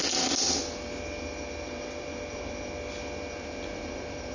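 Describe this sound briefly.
A thin stream of tap water splashing into a stainless steel sink.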